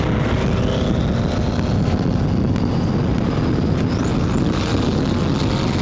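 Jeep Grand Cherokee engine at full throttle, accelerating hard, with a high whine that climbs in pitch as the revs rise. A second, higher whine climbs about four and a half seconds in and then holds.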